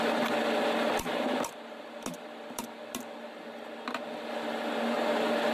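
A string of short, sharp clicks and light knocks, about eight in all and irregularly spaced, from a wooden frame and metal mesh screen being shifted and set in place. A steady low hum runs underneath.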